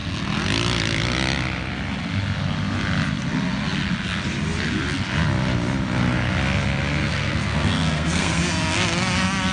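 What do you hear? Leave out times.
Motocross dirt bike engines racing on the track, their pitch rising and falling continuously as riders rev, shift and back off over the jumps and turns.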